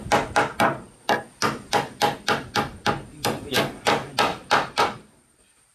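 Rapid, even series of hard strikes, about three to four a second, each a sharp knock, with a brief pause about half a second in; the strikes stop about four and a half seconds in.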